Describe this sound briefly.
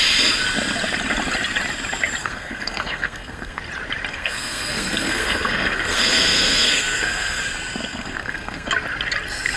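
Scuba diver breathing through a regulator underwater.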